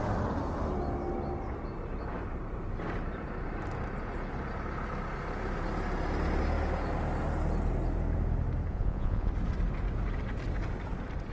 Berlin: Vermessungspunkt Friedelstraße / Maybachufer - Klangvermessung Kreuzkölln ::: 03.02.2012 ::: 10:25